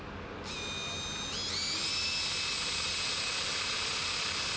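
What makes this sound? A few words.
power tool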